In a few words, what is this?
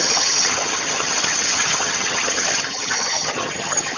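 insects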